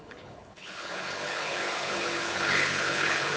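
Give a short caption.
An engine running steadily.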